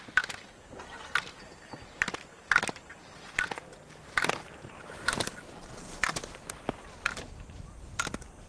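Slalom skier's edges scraping on hard snow at each turn through the gates: a short, sharp scrape about once a second, about ten in all.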